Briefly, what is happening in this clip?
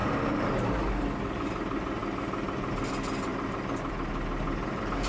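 Ford 550 backhoe's diesel engine running and working, its speed rising and falling with the load.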